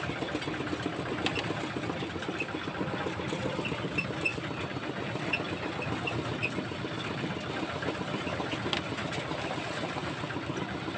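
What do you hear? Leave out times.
A small motorcycle engine running steadily at an even cruising speed, heard from on the moving bike.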